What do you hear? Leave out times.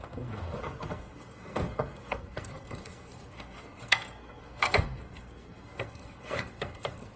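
Electric radiator cooling fan assembly being worked down into place behind the radiator: irregular knocks, clunks and scrapes of the plastic shroud.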